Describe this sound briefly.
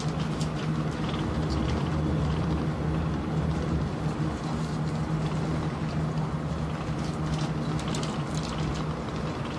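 Running noise inside the cabin of an Airport Railroad Express train at speed: a steady rumble with a constant low hum.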